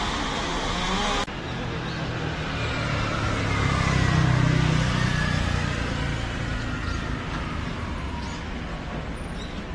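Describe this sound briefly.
Street ambience.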